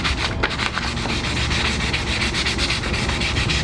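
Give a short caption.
Sandpaper rubbing a walnut chair-frame part by hand, in steady, rapid back-and-forth strokes.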